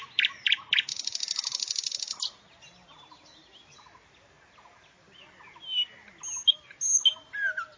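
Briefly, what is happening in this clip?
Several birds chirping and calling in short high notes.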